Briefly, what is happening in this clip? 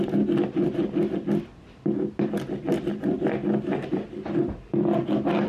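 Stiff dish brush scrubbing over an old painted wooden window frame in quick, irregular rasping strokes with short pauses, knocking off loose, flaking paint chips.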